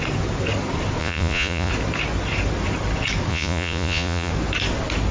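Small mount parts clicking and scraping in the hands as an accessory is fitted into a mounting hole on a phone gimbal rig. The ticks come irregularly and fairly faintly throughout, with a sharper click about one and a half seconds in.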